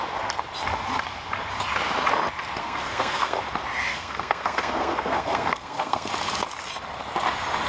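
Ice hockey skate blades scraping and carving the ice close by, with scattered clicks and knocks from sticks and puck.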